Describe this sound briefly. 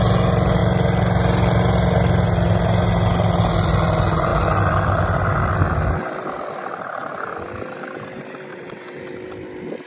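Old pickup truck's engine running hard at steady high revs while it climbs a sand dune.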